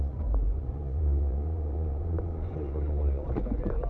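A car driving, heard from inside its cabin: a steady low drone of engine and road noise, with a faint voice over it.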